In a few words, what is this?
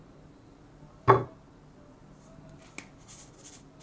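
knock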